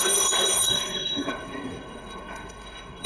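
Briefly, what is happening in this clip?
Push-button desk telephone ringing.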